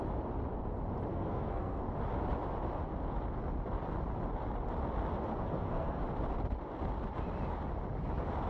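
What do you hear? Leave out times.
Strong wind buffeting the camera microphone: a loud, steady rumble.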